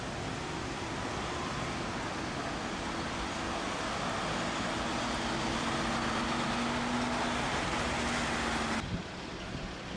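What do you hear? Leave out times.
Road traffic with heavy vehicle engines.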